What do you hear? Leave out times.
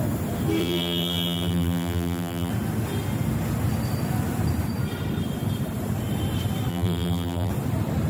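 Gas welding torch burning with a steady rushing hiss while a filler rod is melted into the seam of a cut-open car shock absorber, sealing it after refilling. Several short high-pitched horn toots from traffic sound over it.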